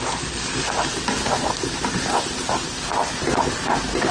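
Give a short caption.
Raw white rice and grated carrot sizzling as they are sautéed in a metal pot, stirred with a wooden spoon that scrapes and knocks against the pan again and again.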